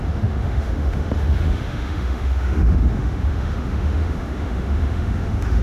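Steady low rumble of outdoor vehicle noise, with no distinct event standing out.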